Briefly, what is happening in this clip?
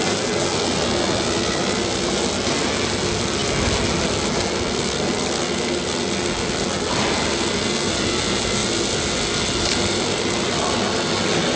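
Fiber laser engraving machine marking a metal dog tag: a steady sizzling hiss with a faint steady hum underneath.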